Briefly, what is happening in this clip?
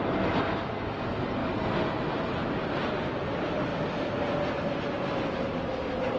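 Jet engines of an Airbus A321 airliner on final approach to land.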